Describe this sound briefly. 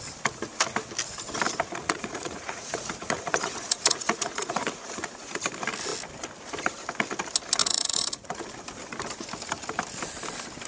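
DN iceboat's steel runners rattling and chattering over the ice, carried through the hull to a boat-mounted camera: a dense, unbroken clatter of clicks and knocks.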